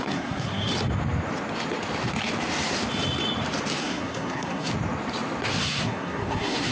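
Cardboard shipping box being handled and turned on a tabletop: a sharp knock near the start, another a couple of seconds later, and a brief scraping swish of the box near the end.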